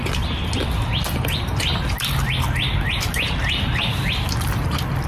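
A songbird singing: a fast run of about a dozen short falling notes, about four a second, from about half a second in to about three and a half seconds in. A few sharp clicks and a steady low background run underneath.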